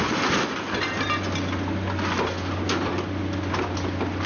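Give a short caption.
Hydraulic demolition excavator running under load while its shear crushes and tears a steel skip container, with repeated cracking, crunching and clattering of metal and rubble over the engine's steady hum.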